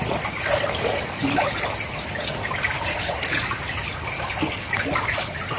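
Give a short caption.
Small, shallow creek trickling faintly over a pebble bed.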